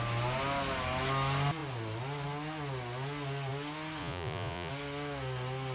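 Petrol chainsaw running at high revs while cutting into a wooden timber. About one and a half seconds in, its pitch drops as it bogs under load, then wavers up and down as the cut goes on before steadying.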